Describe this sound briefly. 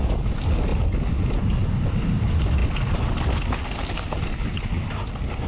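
Wind buffeting an action camera's microphone during a fast mountain-bike descent, with tyres rolling over a dirt trail and many small clicks and rattles from the downhill bike.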